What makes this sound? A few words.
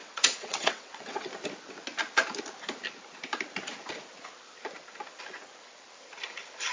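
wire connectors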